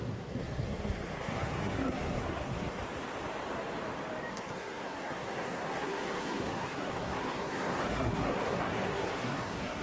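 Surf washing up on a sandy beach in a steady hiss, with wind buffeting the microphone in low rumbles, heaviest near the start and end.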